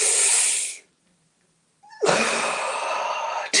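A man's breathing as he acts out a deep hit of smoke with no joint in hand: a sharp breath drawn in through the mouth for about a second, a pause of about a second as it is held, then a long, hissing breath blown out.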